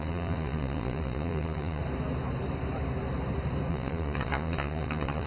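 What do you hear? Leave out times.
Steady rumble of a fishing boat's engine under a rush of water along the hull.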